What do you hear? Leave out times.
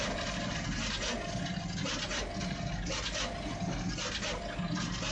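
Juki pick-and-place machine running at full speed: its placement head moving and clicking rapidly over a steady rushing noise.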